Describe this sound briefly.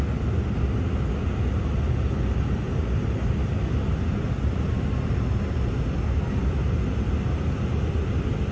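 Steady, loud cabin noise of an Embraer 195-E2 heard from a window seat beside the wing: its Pratt & Whitney PW1900G geared turbofan engine and the air rushing past the fuselage make an even rumble as the airliner flies its approach.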